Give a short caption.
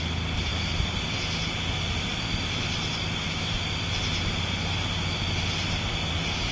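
Steady high-pitched chorus of insects.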